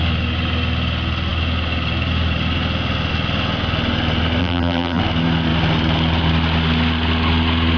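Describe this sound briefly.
Petrol walk-behind lawn mower engine running steadily with its throttle held down, its note shifting slightly as it goes.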